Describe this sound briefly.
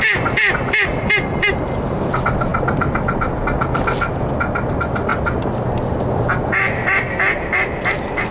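Ducks quacking.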